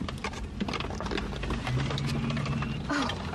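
A cardboard fast-food box being opened and the paper wrapper inside handled: scattered light crackles and taps.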